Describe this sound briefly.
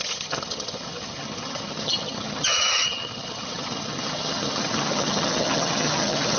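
Two firework fountains spraying sparks with a continuous hiss and occasional faint crackles.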